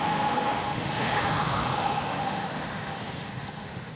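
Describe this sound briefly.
A motor vehicle passing by.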